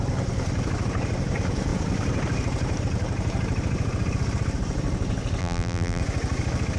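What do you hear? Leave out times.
Motorcycle engine running steadily with a fast, even throb.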